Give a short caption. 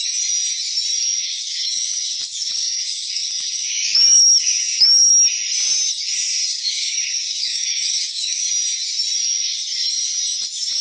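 Swiftlets twittering.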